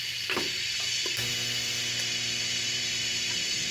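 MIG welder arc running steadily with a crackling sizzle, two sharp pops about half a second and one and a half seconds in, and a steady hum joining in after the second pop, as a steel exhaust hanger mount is welded to the frame.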